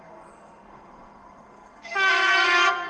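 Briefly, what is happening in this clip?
ЭС1 Lastochka electric train's horn.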